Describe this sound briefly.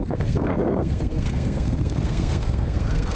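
Light single-engine propeller airplane landing on a grass strip and rolling out past at low throttle, with wind buffeting the microphone.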